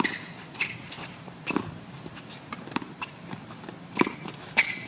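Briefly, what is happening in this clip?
Mini-tennis rally on a hard court.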